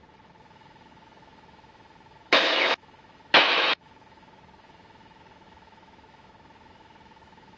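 Aircraft headset intercom audio: a faint steady tone, broken twice, at about two and a half and three and a half seconds in, by half-second bursts of cockpit noise that start and stop abruptly as a microphone opens and closes.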